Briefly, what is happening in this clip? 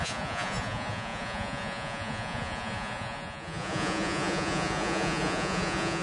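Diesel engines of a Massey Ferguson 7618 and a Claas Arion 540 tractor, one of them straight-piped, running loud and hard as they work in deep mud.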